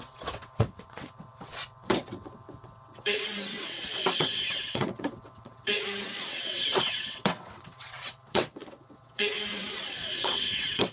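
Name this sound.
miter saw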